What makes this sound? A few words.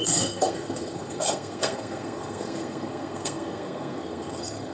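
pots and pans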